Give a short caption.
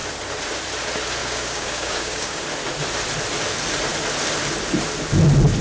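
Summer thunderstorm: rain falling steadily, with thunder. A low rumble builds.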